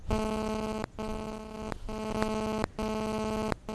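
Steady electrical hum with a buzzy set of overtones, broken by short dropouts a little less than once a second.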